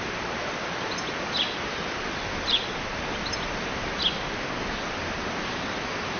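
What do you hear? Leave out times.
Steady hiss of rural outdoor ambience with small birds calling over it: about five short, high chirps, each a quick falling note, spread through, with a few fainter ones between.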